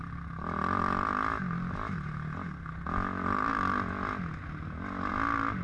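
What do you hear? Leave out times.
Suzuki RM-Z250 four-stroke single-cylinder motocross engine revving up and dropping back again and again as the rider opens and shuts the throttle on a dirt trail.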